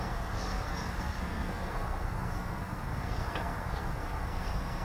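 Steady low buzzing hum with an even hiss under it, and a few faint, brief high chirps.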